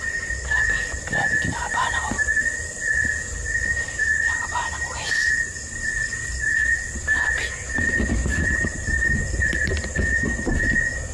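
Night insects chirping in an even, steady rhythm, about two high chirps a second, over a fainter continuous high trill; from about 7.5 seconds in, low rustling and a few knocks, like footsteps and handling on a wooden floor.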